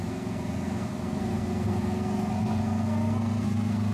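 Off-road 4x4's engine running steadily, its pitch and level rising a little about two seconds in and then holding.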